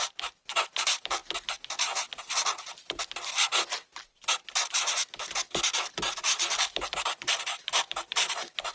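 Pen and marker tips scratching on paper in quick, irregular short strokes, several a second, as letters are outlined and then coloured in.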